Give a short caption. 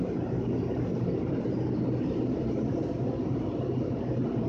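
Automatic car wash tunnel running: big rotating cloth brushes scrubbing a soapy vehicle, with water spraying. A steady rumbling wash of noise with a low machine hum underneath.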